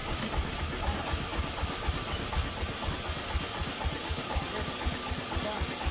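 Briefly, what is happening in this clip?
Sawmill engine running steadily at idle.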